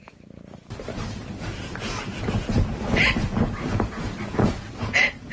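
A dog burrowing and rubbing its head into a bed's pillows and sheets: the bedding rustles steadily from about half a second in, with a few short dog whines.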